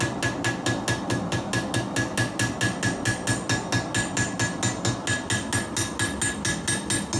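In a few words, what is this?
hammer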